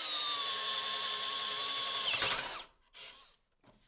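Bosch Flexiclick 18-volt cordless drill in low gear, driving a self-feeding spade bit through a wooden board. The motor's whine sags slightly in pitch under load, swoops briefly just before it stops about three seconds in, and a short rustle follows.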